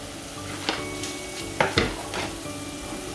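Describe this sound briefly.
Wooden spoon stirring and scraping diced shallots and root vegetables around a stainless steel skillet, with several short knocks of the spoon against the pan over a steady sizzle as the deglazing white wine reduces nearly dry.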